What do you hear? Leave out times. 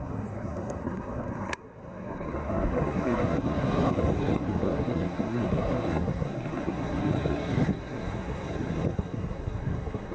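Alstom Citadis low-floor electric tram passing close by: a rolling rumble of steel wheels on rail.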